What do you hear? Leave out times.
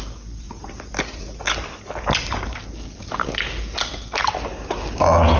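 Close-miked eating of a frozen ice cream bar on a stick: wet mouth clicks, smacks and chewing.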